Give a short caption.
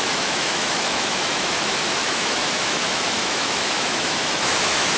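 Waterfall: water rushing and splashing over rocks in a loud, steady roar.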